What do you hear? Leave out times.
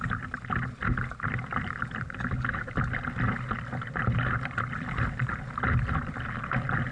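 Double-bladed kayak paddle dipping and splashing in steady strokes, with water slapping against the plastic hull of a sit-on-top kayak.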